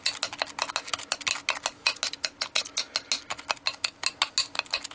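Metal spoon stirring thick cake batter in a glass mixing bowl, clinking against the glass in a quick, even rhythm of about six or seven clicks a second.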